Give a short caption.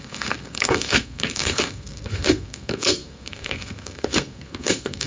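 Hands squishing, stretching and poking a large mass of glossy slime.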